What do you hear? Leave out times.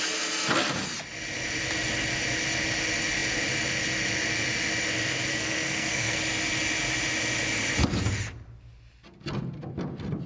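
Scattered clicks and knocks of tool handling.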